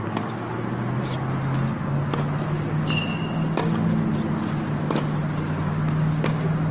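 Tennis balls struck by rackets and bouncing on a hard court during a rally: about six sharp knocks, the loudest a little before three and a half seconds in, with a brief squeak around two and a half seconds in. A steady low hum runs underneath.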